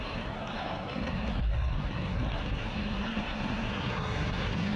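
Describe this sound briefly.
Steady road traffic noise from vehicles running on the road beside a cycle track, heard from a moving bicycle.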